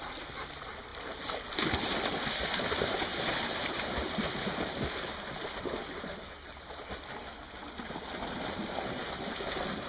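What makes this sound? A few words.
river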